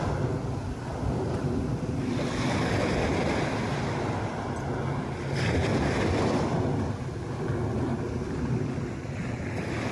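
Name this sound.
waves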